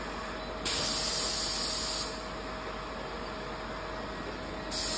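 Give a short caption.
Shrink-wrap packing machine running with a steady mechanical hum.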